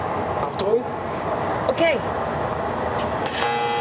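Steady background hum of workshop extraction ventilation, then, about three and a half seconds in, an electric welding arc strikes and runs with a steady hiss and buzz. The sound is called "a very special sound" ("ganz besonderes Geräusch").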